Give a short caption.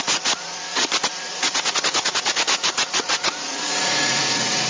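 Electric angle grinder with an abrasive disc smoothing the inside of a hard river-stone mortar, the disc chattering against the stone in rapid uneven pulses while the motor's pitch rises and dips under load.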